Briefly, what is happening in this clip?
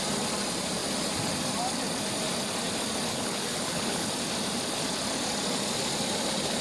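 Jumbo-roll paper slitting and rewinding machine running steadily, a continuous mechanical hum and hiss with a faint high whine.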